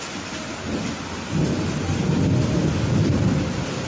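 Steady rain hissing, with a low rumble of thunder that swells about one and a half seconds in, is loudest in the middle and dies away toward the end.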